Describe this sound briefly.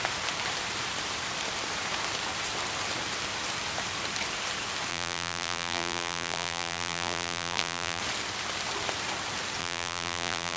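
Steady rainfall: an even, unbroken hiss with scattered ticks of single drops, two of them sharper than the rest.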